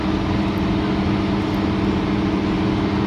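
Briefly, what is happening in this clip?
Sydney Trains electric suburban train running, heard from inside its rear cab: a steady hum of several tones from motors and equipment over the rumble of the wheels on the track.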